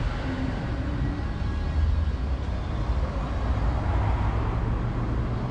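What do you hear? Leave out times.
Road traffic on a busy suburban street.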